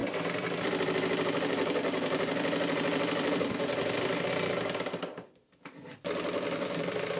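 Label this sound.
jigsaw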